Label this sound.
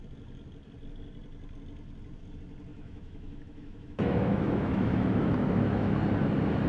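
motorcycle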